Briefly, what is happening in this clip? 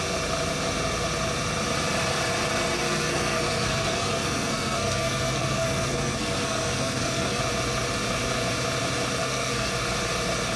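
Vertical milling machine running.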